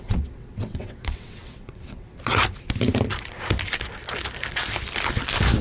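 Plastic shrink wrap being torn and crinkled off a sealed box of trading cards. A few light taps and knocks come first, then dense crackling from about two and a half seconds in.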